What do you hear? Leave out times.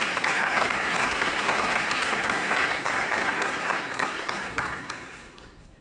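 Audience applauding in a theatre.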